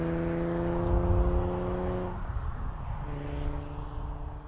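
Infiniti G37 Sport Sedan's VQ37VHR V6 with a Stillen cat-back exhaust, driving by at steady revs. Its steady exhaust note breaks off a little past halfway, comes back at a slightly lower pitch, and fades near the end.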